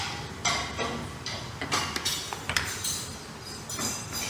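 A string of irregular sharp knocks from kitchen utensils, roughly two a second, each with a short clinking ring.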